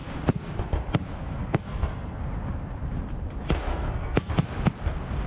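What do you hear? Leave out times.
Fireworks display: aerial shells bursting in quick succession.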